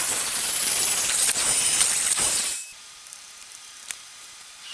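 Hand-held rotary tool with a cut-off disc grinding through a prototyping board, a harsh steady noise that stops abruptly about three seconds in. A few faint clicks follow.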